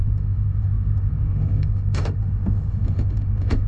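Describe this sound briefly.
Steady low drone of a car's engine and road noise heard from inside the cabin while driving.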